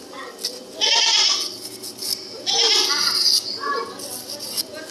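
Goat bleating, two loud quavering calls and a fainter third, while its fractured leg is being splinted and bandaged.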